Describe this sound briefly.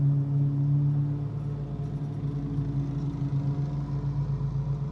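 Car engine and road noise heard from inside the cabin: a steady hum at an even pitch with a low rumble beneath.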